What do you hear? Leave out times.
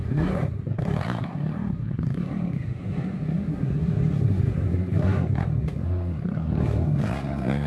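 Racing ATV engines revving and labouring through a muddy creek crossing, the engine note rising and falling as quads come through one after another, swelling loud several times, with scattered knocks.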